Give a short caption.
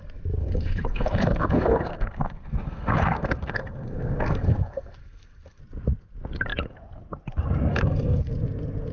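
Water gurgling and sloshing around a spearfisher's underwater camera as he swims, surfaces and dives again: uneven surges and splashes.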